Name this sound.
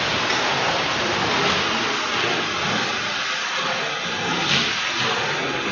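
machine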